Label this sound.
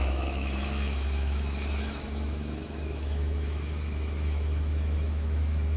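vehicle engine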